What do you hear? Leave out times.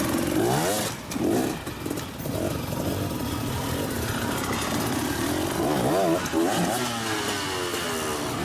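Enduro dirt bike engines, a Husqvarna among them, revving in short throttle bursts that rise and fall in pitch as the riders pick their way over rocks at low speed.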